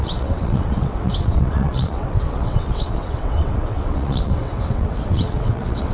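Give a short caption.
A sunbird calling over and over.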